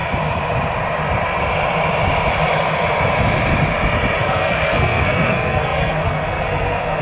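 Airbus A320-216's CFM56 jet engines running at low taxi thrust: a steady whine over an even rumbling hiss.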